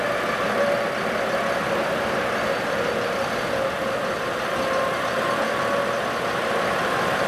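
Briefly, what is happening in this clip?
Ford F-750 diesel truck engine running with the PTO engaged, driving the hydraulic pump for the aerial lift boom, with a whine that wavers in pitch as the boom moves.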